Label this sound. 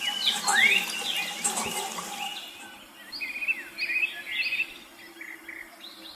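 bird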